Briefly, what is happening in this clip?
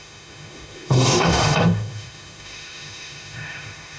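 A frying pan being shifted, lifted and set back down on a gas stove's metal grate.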